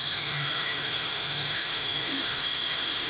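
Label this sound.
circular saw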